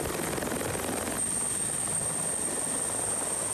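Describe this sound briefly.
Military helicopter running on the ground with its rotors turning.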